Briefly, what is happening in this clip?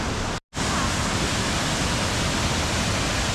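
Waterfall: a loud, steady rush of white water cascading down rock.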